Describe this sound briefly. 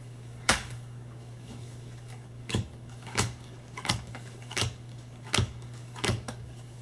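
Football trading cards being flicked through one at a time in the hand, each card giving a sharp click.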